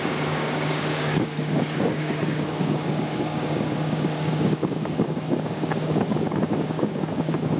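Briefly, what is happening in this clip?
Tour boat's motor running steadily under way, a constant low drone with the rush of wind and water.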